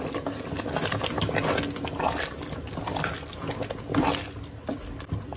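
A spoon stirring a thick rice, dal and vegetable mixture in an aluminium pot, with irregular scrapes and knocks against the pot.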